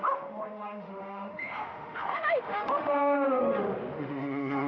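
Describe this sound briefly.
Dogs yipping and barking over the chatter of a crowd in a large hall.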